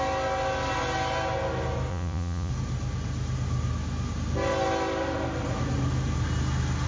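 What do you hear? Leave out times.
CSX ES44AH diesel locomotive's air horn sounding the grade-crossing pattern: two long blasts, a short one.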